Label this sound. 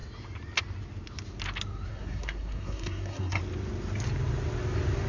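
rumble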